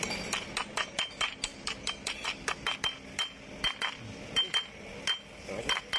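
Steel hammer tapping a ball bearing down into a bevel gear assembly to seat it: a run of quick, light metal-on-metal taps, about three or four a second, thinning out near the end, many with a short metallic ring.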